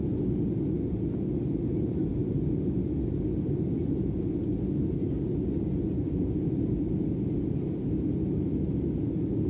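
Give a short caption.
Steady drone inside the cabin of an Airbus A320-family jet airliner in flight: engine and airflow noise, deep and unchanging.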